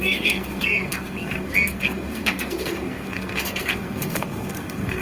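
A pet rose-ringed parakeet gives a few short chirps in the first two seconds, then light clicks and taps follow as it clambers down off a wire cage.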